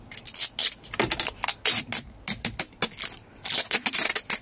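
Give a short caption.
Protective backing film being peeled off a perspex sheet.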